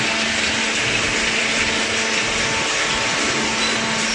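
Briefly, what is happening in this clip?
Industrial machinery in a cardboard baling plant running steadily.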